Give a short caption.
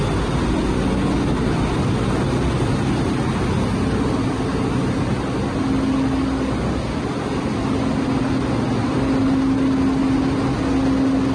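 Steady drone of running industrial machinery on a PET bottle washing line: motors and conveyors.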